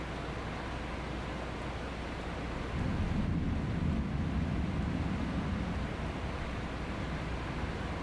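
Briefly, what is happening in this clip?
Steady heavy rain with thunder rumbling several times.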